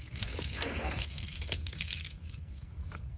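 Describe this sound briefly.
Rustling and crackling handling noise as a steel trap and wire stake are worked into place on a half-sunken log among dry twigs.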